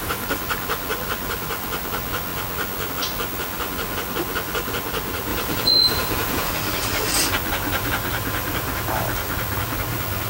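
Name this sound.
dog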